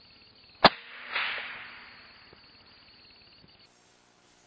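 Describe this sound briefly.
A single rifle shot fired up into the tree canopy, one sharp report.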